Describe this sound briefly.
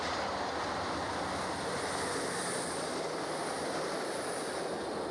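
Diesel passenger trains running past on the rails, with a steady noise of wheels and running gear.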